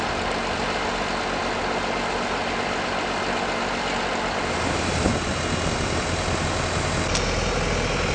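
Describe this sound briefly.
Heavy diesel engines of an excavator and farm tractors running steadily, a low engine hum.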